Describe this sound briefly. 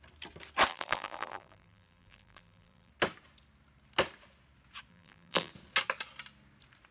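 Axe blows striking the wooden cabinet of a vintage Hammond electric organ.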